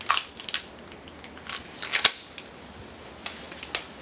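A series of sharp, irregularly spaced clicks and taps, about half a dozen, the loudest cluster about two seconds in, over faint room hiss.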